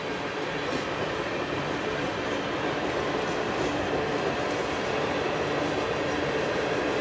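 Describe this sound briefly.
Freight train tank cars rolling past on steel wheels along the rails: a steady rumble that swells and eases slightly as the cars go by.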